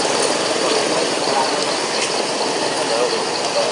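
Steady forest background noise with a faint high insect drone, and a few faint short wavering calls or voices partway through.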